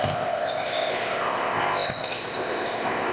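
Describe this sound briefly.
Indoor basketball game sounds: a ball bouncing on the court and sneakers squeaking several times, with indistinct voices from players and spectators in the echoing gym.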